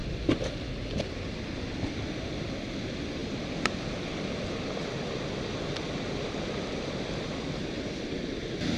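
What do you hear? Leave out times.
Mountain waterfall cascading over rocks.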